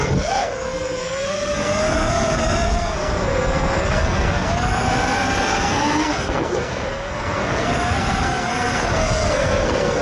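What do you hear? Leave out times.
QAV-R 220 racing quadcopter's brushless motors and propellers whining under a rush of air noise, the pitch rising and falling with throttle, with a few short drops where the throttle is chopped.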